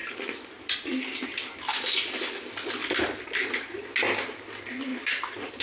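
Crisp gupuchup (pani puri) shells cracking and crunching, with wet splashing and slurping as they are dipped in spiced water and eaten. The sharp crunches come irregularly, about one or two a second.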